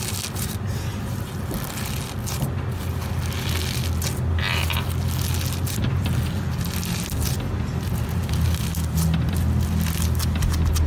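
Glittery pearl slime kneaded and pressed by fingers: sticky squishing with many small crackles and pops, which grow thicker from about halfway through.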